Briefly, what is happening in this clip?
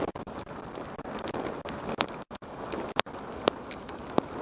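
Wind rushing over a motorcycle-mounted action camera's microphone while riding in the rain, with scattered sharp ticks of raindrops hitting the camera.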